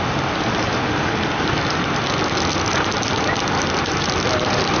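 Steady rain falling, with a dense crackling patter of drops that grows stronger about halfway through.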